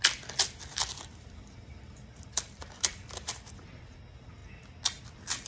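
Thin oblea wafer being bitten and chewed: crisp cracks and crunches in three short clusters.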